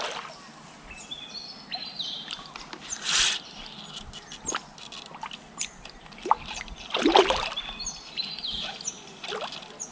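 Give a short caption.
A hooked carp splashing at the surface of the water as it is played in on a fishing rod, in several separate splashes.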